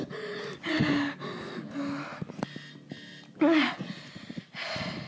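A boy's voice humming a string of short held notes, then a louder short vocal sound about four seconds in.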